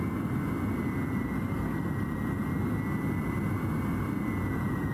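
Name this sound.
jet engine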